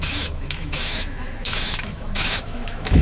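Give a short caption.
Aerosol spray-paint can hissing in short repeated bursts as paint is sprayed onto a lawnmower deck.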